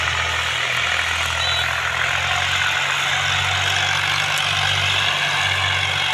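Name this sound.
tractor engine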